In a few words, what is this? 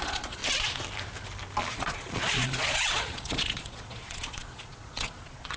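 wiring harness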